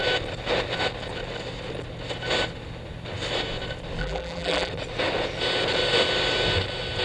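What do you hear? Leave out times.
Old radio giving only static as it is tuned.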